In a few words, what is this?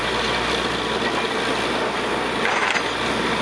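drilling rig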